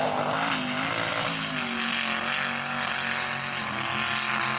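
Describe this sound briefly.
Old-school Chevy mega mud truck's engine revving hard as it launches, the pitch climbing.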